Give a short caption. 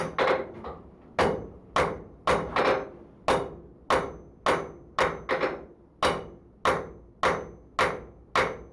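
Blacksmith's hammer striking a red-hot steel rod on an anvil, drawing out a scarf for forge welding.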